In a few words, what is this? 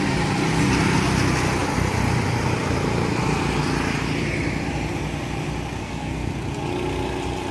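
go-kart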